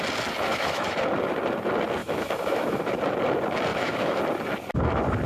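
Waterfall and mountain stream rapids rushing steadily over rocks. About five seconds in, the sound shifts abruptly to a deeper rumble of wind buffeting the microphone.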